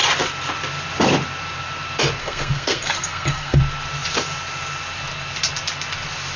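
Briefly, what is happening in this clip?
Trading card boxes and packs being handled and opened: scattered crinkles, clicks and taps coming in short clusters, over a faint steady hum.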